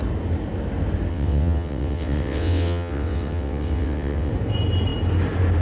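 Scissors cutting the paper of a rolled paper tube, with a short crisp snip or rustle of paper about two and a half seconds in, over a steady low hum.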